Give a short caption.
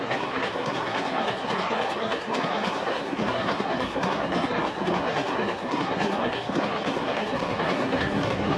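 Diesel-hauled express train passing close at speed.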